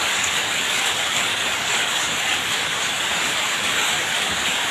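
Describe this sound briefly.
Steady, even hiss of background noise, with no distinct knocks or other events.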